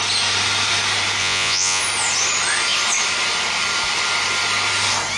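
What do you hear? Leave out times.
Small hand-held hair dryer running steadily, blowing on wet baby monkeys.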